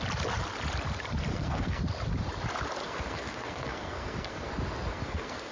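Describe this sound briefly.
Shallow stream running over stones.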